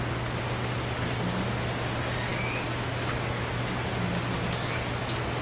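Rain falling steadily, an even hiss. A thin, steady high-pitched whine and a low hum run beneath it.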